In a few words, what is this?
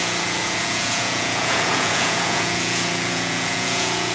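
car wash dryer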